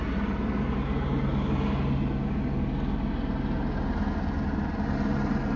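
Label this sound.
helicopter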